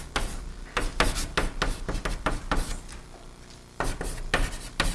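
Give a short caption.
Chalk writing Chinese characters on a blackboard.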